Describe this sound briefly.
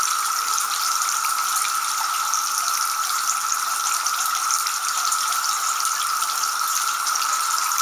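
Two-tier garden fountain running, water splashing and trickling steadily from the upper bowl into the lower basin.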